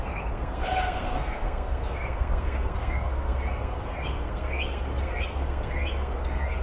forest Morasko - whine of a buzz saw
whine of a buzz saw sounding in the forest. (sony d50)
Poznań, Poland, 17 March 2016